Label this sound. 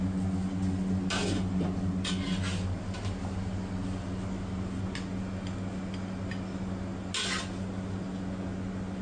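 cookware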